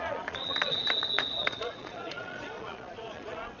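A referee's whistle blows one steady high note for about a second, signalling that the play is dead, over faint shouting from players on the field.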